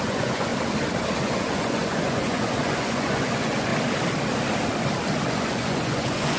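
Water rushing steadily over the stepped weir of a full, overflowing lake at high flow, with a sudden instant of silence just before the end.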